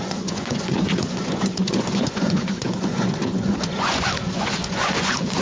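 A loaded wheelbarrow pushed across a grass field, with footsteps in the grass: an irregular run of quick clicks, knocks and rustling scrapes.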